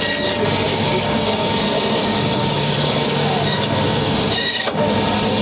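Electric band saw running steadily as its blade slices through a large katla carp, cutting the fish into steaks through scales and backbone. The sound breaks off very briefly about four and a half seconds in.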